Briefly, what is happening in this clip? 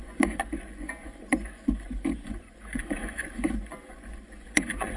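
Motorboat moving through choppy water in strong wind: a steady low wind rumble on the camera's microphone, with irregular slaps and knocks as waves hit the hull and gear flaps.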